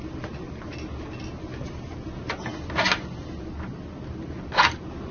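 Hands handling a circuit breaker's hardware: a few faint ticks, then two short, sharp clicks about three and five seconds in, over a low steady hum.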